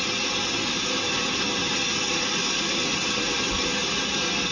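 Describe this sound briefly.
BR Standard Class 5 steam locomotive giving off a steady hiss of steam.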